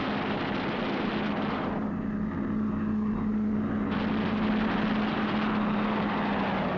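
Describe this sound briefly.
Fighter plane engine drone mixed with machine-gun fire.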